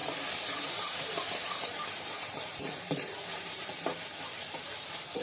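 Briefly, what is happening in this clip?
Metal ladle stirring and scraping sauce in a hot black wok, with a steady sizzle of frying and irregular clinks of the ladle against the pan.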